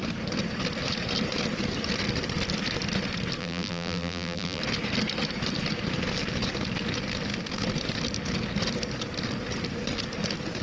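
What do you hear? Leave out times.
Toy LEGO train running steadily on plastic track, heard from on board: a continuous rapid clicking rattle of the wheels on the track with a steady whine from the electric motor.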